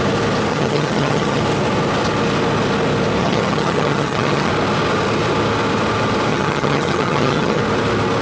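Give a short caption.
Wirtgen W100 Fi cold milling machine running under load as its drum mills asphalt and its conveyor loads the millings: a loud, steady heavy-machinery din with a low hum.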